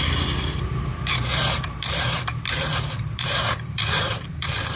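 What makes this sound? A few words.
chainsaw file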